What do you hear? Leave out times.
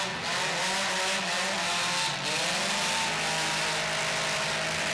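Several demolition derby cars' engines revving hard at once, their pitch rising and falling as they accelerate and back off.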